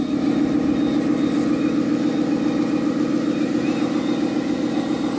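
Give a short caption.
RC Volvo articulated dump truck running, a steady pitched hum from its drive.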